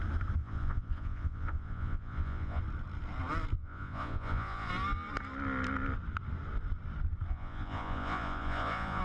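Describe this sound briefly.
KTM motocross bike's engine heard close up onboard while racing, revving up and dropping back again and again as the rider accelerates and shifts through turns and straights.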